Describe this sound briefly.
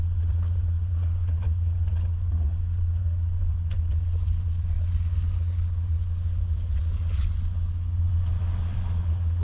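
Jeep Wrangler engine running at low speed while rock crawling.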